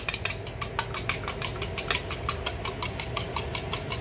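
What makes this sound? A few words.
egg beating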